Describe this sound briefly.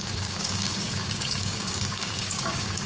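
Yam pieces deep-frying in hot oil in an iron kadai: a steady sizzle full of small crackling pops.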